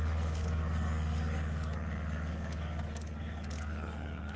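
Outboard boat motor idling, a steady low hum that eases off slightly toward the end.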